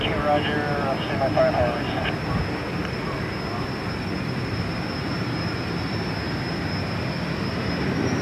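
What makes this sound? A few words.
jet engine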